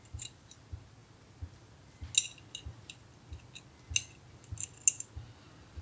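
Small metal parts of a Falcon No.220 block plane, its blade and lever cap, clicking and clinking against each other as they are handled and fitted back together. There are about a dozen light, scattered clicks, a few of them sharper and ringing.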